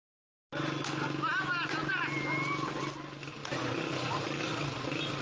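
Sound cuts in suddenly about half a second in: voices with short high rising-and-falling cries over a steady low hum.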